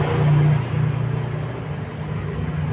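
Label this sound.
vehicle engine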